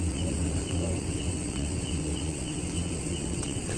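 Steady high-pitched chorus of night insects over a low hum, with a couple of faint clicks late on.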